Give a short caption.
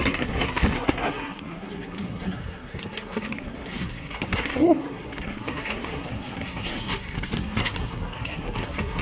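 Mountain bike descending a dirt trail: knobby tyres rolling over clay and roots, with a continual rattle of chain and frame and frequent sharp knocks over bumps.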